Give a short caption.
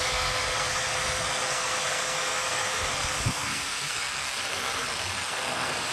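Handheld angle grinder cutting into an electric iron's metal soleplate to widen the seat for a larger heating element.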